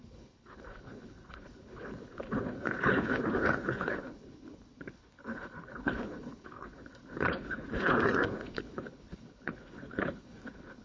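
Water rushing and splashing against a windsurf board as it sails, surging louder twice, about two seconds in and again about seven seconds in.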